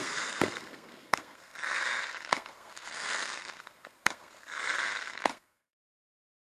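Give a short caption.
Fireworks going off: sharp bangs, two falling whistles.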